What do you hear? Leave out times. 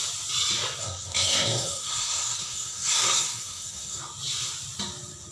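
A hot wok of squid stir-fry hissing and sizzling just after water has been poured in, the hiss slowly dying down as the water heats.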